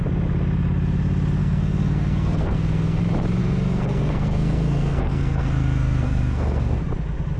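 Triumph Speed Twin 1200's parallel-twin engine running under throttle while riding, its pitch rising about two and a half seconds in, then easing off and getting quieter near the end.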